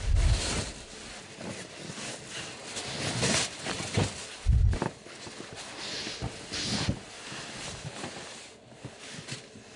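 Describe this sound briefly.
Irregular rustling, rubbing and knocking as objects are handled.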